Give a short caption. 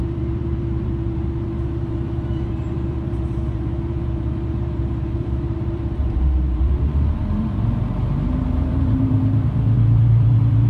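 Diesel railcar engine heard from inside the carriage: idling steadily.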